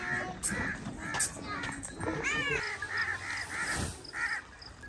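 Crows cawing: a drawn-out caw at the start and another about two and a half seconds in, then a quick run of about five short caws.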